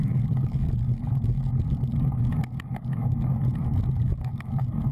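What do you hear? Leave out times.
Wind buffeting a bike-mounted GoPro's microphone while riding in a road-race bunch at racing speed: a loud, steady low rumble.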